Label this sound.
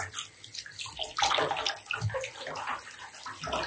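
shower spray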